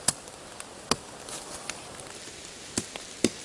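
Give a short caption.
Dead twigs and small branches snapping and cracking as they are cleared from under a fallen log.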